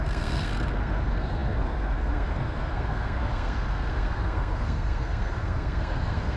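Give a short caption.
Steady wind rumble on the microphone of a camera riding on a moving bicycle, mixed with city traffic and road noise.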